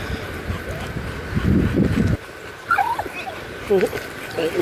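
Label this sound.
wind, animal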